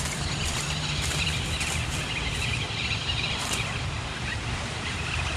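Steady outdoor background noise: a low hum under an even hiss, with a few faint light ticks about a second in and again near the middle.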